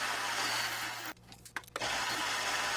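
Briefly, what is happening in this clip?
Mini metal lathe cutting a taper on a mild steel part with a carbide tool.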